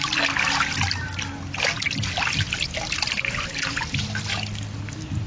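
Water splashing and trickling in a metal basin as hands rub and lift pieces of raw snake meat, water dripping back from them; uneven splashes with a sharper one about two seconds in.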